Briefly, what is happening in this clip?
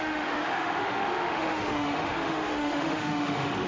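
Race car engine sound, revving up in repeated rising sweeps as it climbs through the gears, one run after another.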